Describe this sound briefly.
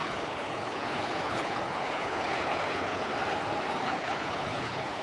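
Steady outdoor background noise with a faint hum, like distant engines or machinery; nothing stands out.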